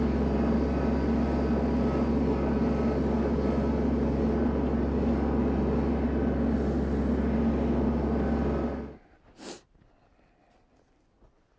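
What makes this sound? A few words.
tractor engine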